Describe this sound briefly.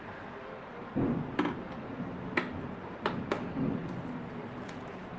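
A few light clicks and knocks of small objects being handled and set down on a tabletop.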